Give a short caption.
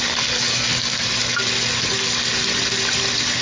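Raw beef and lamb cubes sizzling steadily in hot butter and olive oil in a frying pan preheated to medium-high, the sizzle starting abruptly as the meat hits the pan.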